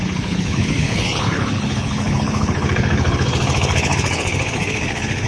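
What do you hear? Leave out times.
WDP4D diesel-electric locomotive approaching with its train.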